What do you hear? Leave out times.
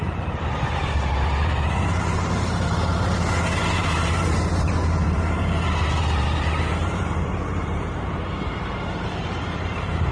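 Large motorcycle running at low speed while it circles.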